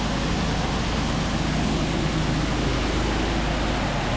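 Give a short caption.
Small gasoline engine running steadily to drive a portable grain auger, over the rushing hiss of shelled corn pouring from the bin's unload auger into the auger hopper.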